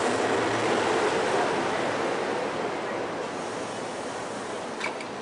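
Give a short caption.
Pair of SEPTA Silverliner IV electric commuter railcars rolling past at close range as they pull into a station.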